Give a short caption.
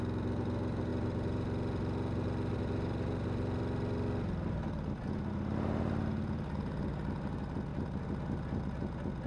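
Cruiser motorcycle engine running under way on the rider's own bike.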